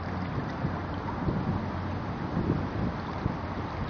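Wind rumbling steadily on the microphone over the wash of moving river water.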